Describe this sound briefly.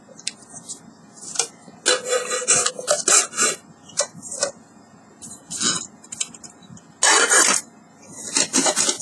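Metal camping pots and lids of a mini cookset clinking, scraping and rattling as they are nested together and the lid is fitted, in irregular bursts with a few single sharp clicks.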